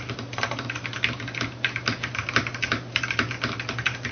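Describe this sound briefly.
Fast, continuous typing on a wooden-cased TADA68 mechanical keyboard with lubed Gateron Ink Black linear switches on a steel plate, a dense run of key strokes, picked up by the camera's own microphone.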